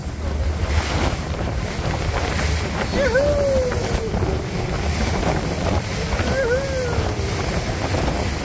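Tour boat running fast through choppy sea: a steady rush of wind buffeting the microphone and water spray hissing off the hull, over a low rumble.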